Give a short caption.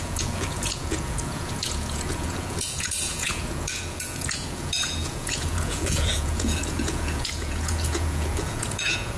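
A person eating rice and fried fish with their fingers close to the microphone: chewing and mouth sounds with many small scattered clicks against a plate, over a low hum that comes and goes.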